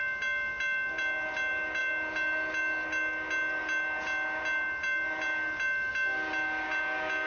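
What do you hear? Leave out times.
Level-crossing warning bell ringing in a steady, rapid ding throughout, while an approaching CSX diesel freight locomotive's air horn sounds four long blasts for the crossing.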